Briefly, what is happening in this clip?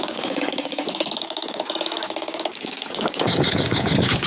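Hand chisels and gouges paring and shaving wood: a steady run of short, rapid scraping cuts. The character of the cutting changes abruptly a few times as different carving clips follow one another.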